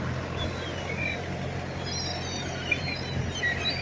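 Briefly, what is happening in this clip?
Gulls calling in repeated bursts of squealing cries over steady surf.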